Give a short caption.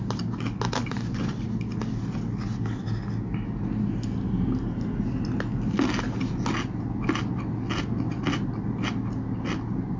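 A man chewing raw spoon worm (gaebul) with his mouth closed.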